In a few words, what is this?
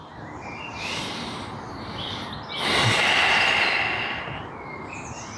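breathing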